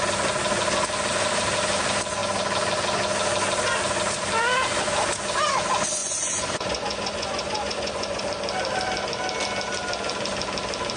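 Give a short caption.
A motor or engine running steadily with a constant hum.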